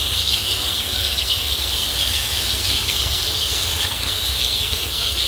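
A flock of 13-day-old Sonali chicks peeping without a break, many short high cheeps overlapping, over a low steady rumble.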